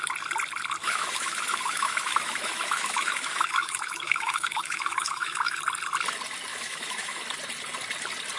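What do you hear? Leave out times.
Moving water trickling and splashing with a high, hissing sound, heard in separate stretches that start and stop abruptly.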